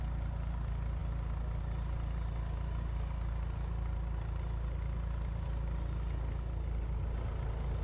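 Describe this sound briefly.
The Massey Ferguson 148's 2.5-litre three-cylinder diesel engine running steadily under load, pulling a two-furrow mounted plough through the ground.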